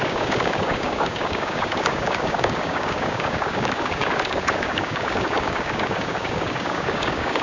Sound of huge amount of flowing water. Created with Uhe Diva.